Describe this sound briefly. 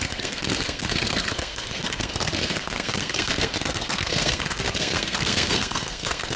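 Crystal Geyser firework fountain spraying sparks with a continuous hiss and dense, irregular crackling pops from small stars bursting above it.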